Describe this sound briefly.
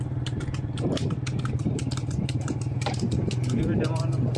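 Motorcycle engine running steadily at low speed while following behind a buffalo cart, with a few brief bursts of voices.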